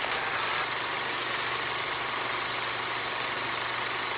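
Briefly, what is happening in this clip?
A motorcycle engine running steadily.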